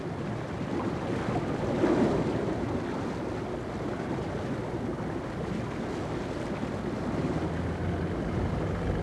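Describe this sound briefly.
Motorboat engine running at sea under way, with wind and water noise.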